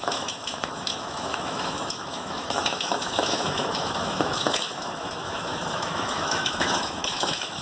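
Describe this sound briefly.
Steady rain falling on hard surfaces: an even hiss of many small drop patters that keeps on without a break.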